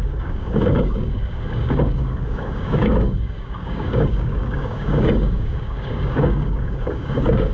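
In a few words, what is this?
rowing boat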